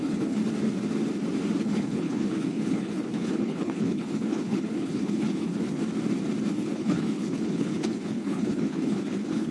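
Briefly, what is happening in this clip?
Steady jet airliner cabin noise, the engines and rushing airflow heard from inside the cabin at a window seat during the descent, even and unchanging with most of its weight in the low-mid range.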